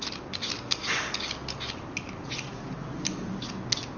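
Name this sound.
vegetable peeler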